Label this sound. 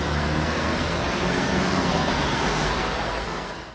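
outdoor ambience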